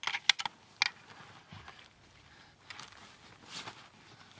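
Several sharp metallic clicks close together in about the first second, then soft rustling: a rifle being handled while the shooter settles in behind it.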